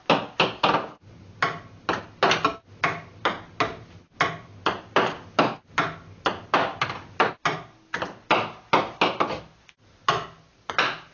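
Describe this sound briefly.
Ping-pong ball bouncing again and again, a steady string of sharp clicks that come in quick runs as the ball hits and rebounds, with a pause now and then between runs.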